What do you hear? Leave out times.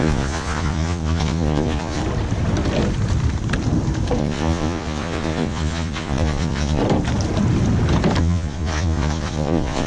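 Wind buffeting the microphone over water lapping and splashing around a sculling boat.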